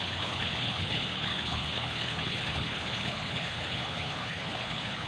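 Paddlewheel aerator running steadily on a fish pond: a constant motor hum with the wheel churning and splashing the water, keeping the pond rich in oxygen.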